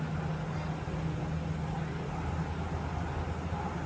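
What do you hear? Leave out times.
Seattle Link light rail car running at speed, heard from inside the car: a steady low hum over an even rumble of wheels on track.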